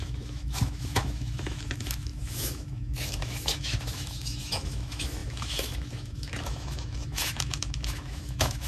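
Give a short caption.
Paper and craft materials being handled by hand: scattered soft rustles, small taps and clicks throughout, over a steady low hum.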